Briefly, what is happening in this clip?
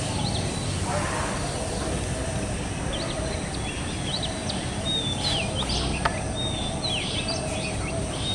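Several birds chirping and calling in a morning chorus: many short, high chirps and whistles scattered throughout, over a steady outdoor background hiss with a thin, steady high tone.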